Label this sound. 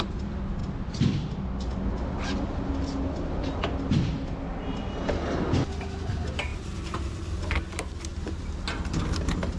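motorcycle engine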